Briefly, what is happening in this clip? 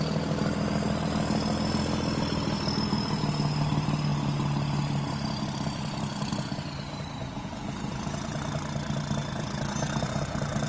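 Scania P-series truck's diesel engine pulling through a dual-tip diffuser exhaust, rising and falling in pitch as it accelerates and drops back between gears.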